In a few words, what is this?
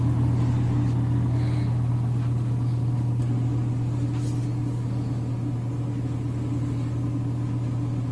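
machine hum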